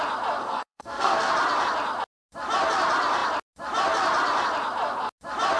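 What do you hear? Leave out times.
A group of people laughing mockingly, in a rapid string of about eleven short laughter clips, each cut off abruptly by a brief dead silence before the next begins.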